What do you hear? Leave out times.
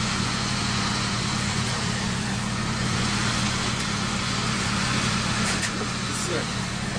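Van engine idling steadily, a constant low hum with a hiss over it, and a few faint knocks.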